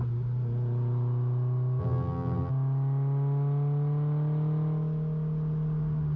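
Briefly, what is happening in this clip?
Mk2 Golf GTI's big-turbo 1.8T four-cylinder engine running on the road. The engine note climbs in pitch and drops back several times as the car accelerates and shifts.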